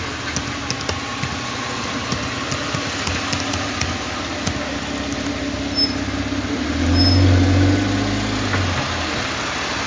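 Motor vehicle running with a steady low hum, scattered small clicks and rattles, and a louder low rumble swelling and fading about seven to eight seconds in.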